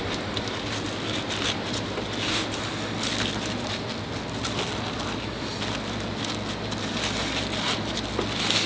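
Steady kitchen background noise with a low hum, and light rustling and tapping from plastic-gloved hands rolling gimbap in a bamboo mat.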